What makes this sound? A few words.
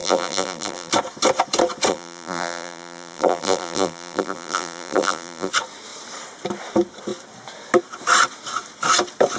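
wood shaving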